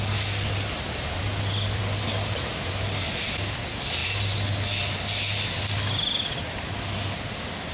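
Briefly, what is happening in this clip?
Insects buzzing and trilling steadily, with a low buzz that comes and goes in short stretches, scattered light clicks and a few brief chirps.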